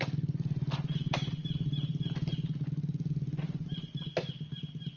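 Vehicle engine idling steadily with a fast pulsing low rumble that eases slightly about four seconds in. A few sharp knocks and runs of quick high chirps sound over it.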